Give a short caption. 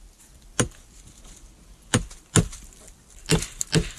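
Hatchet chopping a wooden log.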